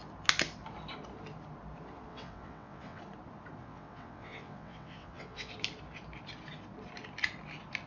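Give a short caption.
Scattered small clicks, snaps and rustles of a printed card pullback toy car kit being put together by hand, as pieces are pressed out of their card sheet and fitted onto the body.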